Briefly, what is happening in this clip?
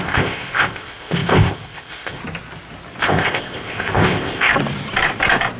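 Irregular knocks, scuffs and clatter of boots and a wooden wagon door as a man moves about in the wagon's doorway.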